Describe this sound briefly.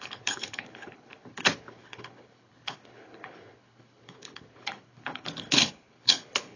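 Metallic clicking and rattling of a belt of dummy .308 cartridges in disintegrating metal links being handled and laid into the feed tray of a Browning M1919A4 machine gun. There are several sharper clacks as the gun's top cover is opened.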